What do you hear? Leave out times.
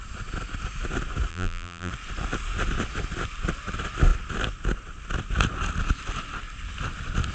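Small waves washing onto a sandy beach, a steady surf hiss.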